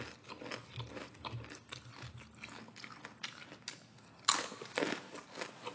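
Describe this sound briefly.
Close-miked chewing and wet mouth sounds of someone eating instant cup noodles, with a run of irregular crunchy bites and clicks.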